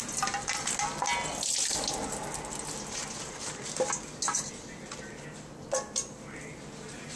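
Romaine lettuce being shaken and drained in a stainless-steel colander in a sink: water splashing and dripping, with clinks and knocks against the metal colander. It is busiest in the first two seconds, then comes only as a few scattered knocks.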